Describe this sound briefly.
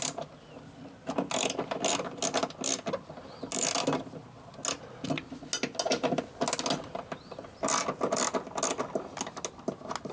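Hand ratchet with a 10 mm socket clicking in quick runs as two bolts are unscrewed.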